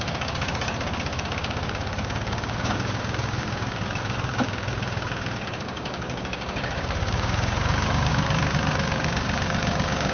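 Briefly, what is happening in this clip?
Yanmar YM2402S compact tractor's diesel engine running steadily as the tractor is driven.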